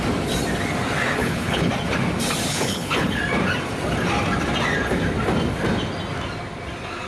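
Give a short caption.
Two Class 66 diesel locomotives coupled together and running light at low speed, their EMD two-stroke diesel engines running, with high-pitched wheel squeal coming and going as they take the curves and pointwork.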